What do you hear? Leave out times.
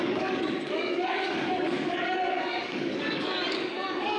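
A basketball bouncing on a hardwood gym floor during play, amid the chatter of many voices echoing in a large hall.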